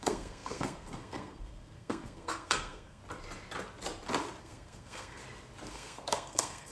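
A small cardboard box and a clear plastic packet being handled and opened: short, irregular rustles, crinkles and light knocks.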